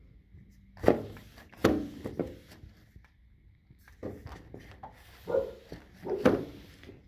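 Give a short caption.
Blind slats clacking and knocking against each other, with rubbing, as a microfibre dust mitt is wiped along them.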